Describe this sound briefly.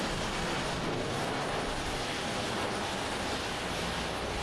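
Starflyer Airbus A320-200's jet engines at takeoff thrust, a steady roar that slowly fades as the airliner lifts off and climbs away.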